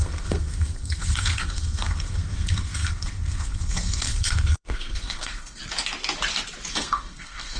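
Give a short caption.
Children eating at a floor spread of oranges and nuts: irregular small crunches, bites and clicks of food and plates.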